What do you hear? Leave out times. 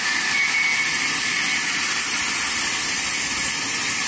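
Large vertical band saw running and ripping wooden planks fed through the blade by hand: a loud, steady high hiss of cutting with a constant whine beneath it.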